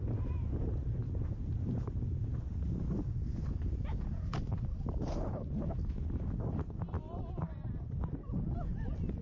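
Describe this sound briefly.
Wind buffeting a helmet-mounted action camera's microphone with a heavy rumble, while a horse canters along a dirt trail and its hoofbeats thud through it.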